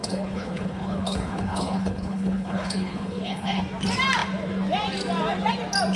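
A basketball bouncing on a hardwood gym court during a game, among voices from the crowd and players and sharp court noises, over a steady low hum.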